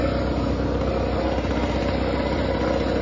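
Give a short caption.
MotoGP race bikes' V4 engines running in the pit lane, the throttle blipped so the revs rise and fall.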